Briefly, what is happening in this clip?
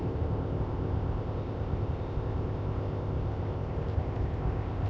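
Steady low rumble of a German Federal Police coast guard patrol vessel's engines as it passes along the canal, with a wash of water and wind.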